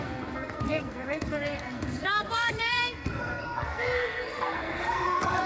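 A basketball dribbling on a hardwood gym floor, with a quick run of high sneaker squeaks about two seconds in as the loudest part. Spectators' voices carry in the echoing gym.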